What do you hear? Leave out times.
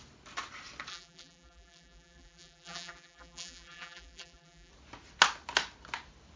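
Handling of a plastic Blu-ray case and its discs: scattered rustles and light clicks.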